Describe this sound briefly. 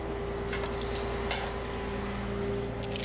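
Tow chain links and ratchet-strap hardware clinking and rattling against the steel diamond-plate deck of a flatbed tow truck, in several short clusters.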